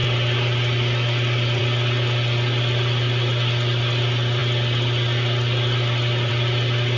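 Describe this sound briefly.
Steady hiss of a glassblowing bench torch flame over a constant low hum, with no change throughout.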